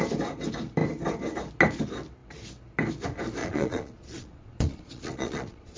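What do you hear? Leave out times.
Stone pestle grinding and crushing shallots and garlic in a stone mortar (Indonesian cobek and ulekan). Irregular rasping and rubbing of stone on stone, with frequent sharp knocks as the pestle strikes.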